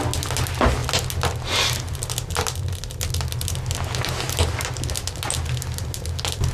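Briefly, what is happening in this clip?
Wood fire crackling in a wood stove: irregular sharp snaps and pops throughout, over a steady low hum.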